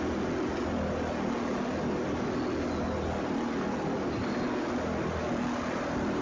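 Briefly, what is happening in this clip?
Motorcycle engine running hard and revving continuously as it circles the wall of death, very loud and unbroken.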